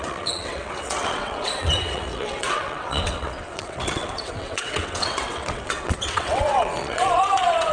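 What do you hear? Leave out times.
Sports-hall hubbub of badminton played on several courts.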